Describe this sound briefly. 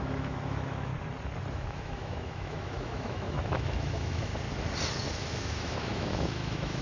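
Motorcycle riding along a paved road: steady engine and tyre noise with wind rushing over the microphone.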